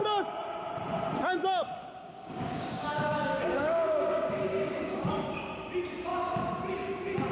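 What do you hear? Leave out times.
A basketball being dribbled and bouncing on an indoor court, with players' voices echoing in the gym.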